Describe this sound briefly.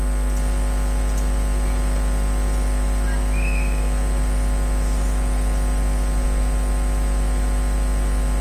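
Steady electrical mains hum with many even overtones and a faint high whine.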